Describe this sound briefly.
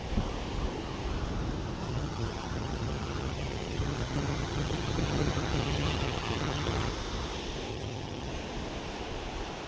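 Surf breaking and washing up a shingle beach in a steady roar.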